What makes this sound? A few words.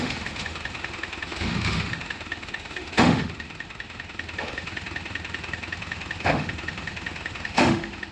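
dump truck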